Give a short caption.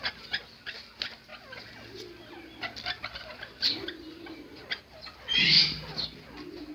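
Aviary birds chirping in many short, quick calls.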